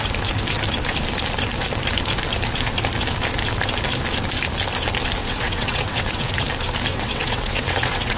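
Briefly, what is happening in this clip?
Onion and sweet potato slices in olive oil and juices simmering in a frying pan on low heat.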